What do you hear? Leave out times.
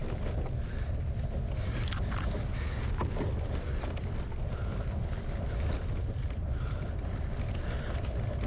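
Wind buffeting the microphone of a camera on a moving mountain bike, with rattles and knocks from the bike over rough ground.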